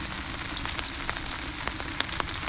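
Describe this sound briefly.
Steady rain falling, with many small drops ticking close by, over a low rumble of wind.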